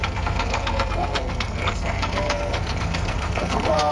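Willys CJ3B Jeep engine running at idle with a fast, even ticking or tapping of roughly ten strokes a second over the low engine rumble.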